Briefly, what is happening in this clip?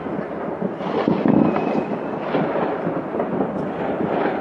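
Fireworks display: a continuous barrage of aerial shell bursts, with bangs and crackling over a steady rumble and several louder single reports.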